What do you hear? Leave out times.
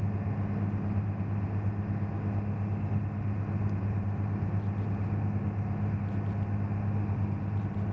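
Engine of a small harbour ferry running steadily underway, heard from on board as a loud, even, deep drone.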